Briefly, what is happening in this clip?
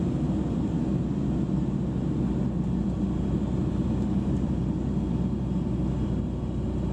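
Eurostar light aircraft's Rotax 912 engine and propeller running steadily at low power, heard from inside the cockpit, during the landing rollout and taxi.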